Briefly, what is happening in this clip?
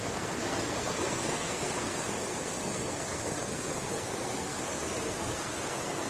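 Fast mountain river rushing steadily over rocks through whitewater rapids.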